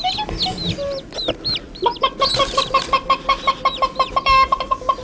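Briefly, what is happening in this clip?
A brood of young chicks peeping constantly: a dense chorus of shrill, rapid cheeps.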